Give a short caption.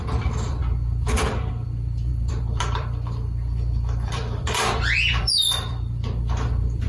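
African grey parrot calling: a string of short, rising whistles.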